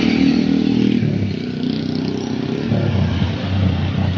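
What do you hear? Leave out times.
Road traffic passing close by.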